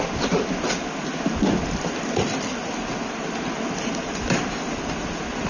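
A cardboard delivery box being opened by hand: a few short knocks and scrapes of cardboard, the loudest about four seconds in, over a steady background hiss.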